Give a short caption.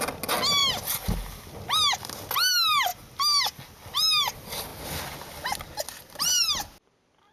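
A two-to-three-week-old calico kitten mewing over and over.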